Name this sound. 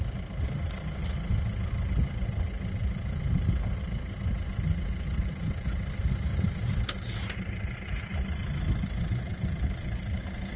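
wind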